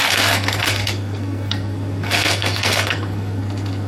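A bag of potato chips crinkling as it is pulled open, loudest in the first second, with a second burst of crinkling about two and a half seconds in.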